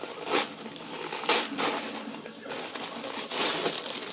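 Tissue-paper gift wrapping crinkling and rustling in irregular bursts as hands pull it open and bunch it up.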